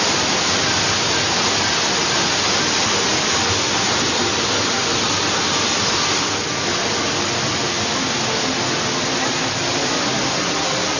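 Small waterfall falling into a rock pool: a steady, even rushing hiss that eases slightly a little past halfway.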